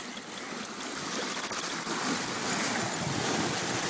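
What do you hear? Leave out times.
Water rushing along the hull of a sailboat under way, with gusts of wind noise.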